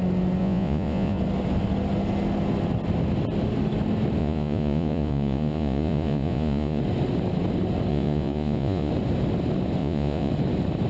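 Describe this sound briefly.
Vintage racing car's engine running hard at speed, with heavy wind roar over the open cockpit.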